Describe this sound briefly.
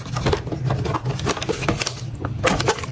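Toothbrush bristles scrubbing the plastic inside a washing machine's drain-pump filter housing in rapid rasping strokes.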